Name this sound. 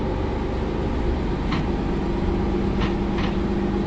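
bus engine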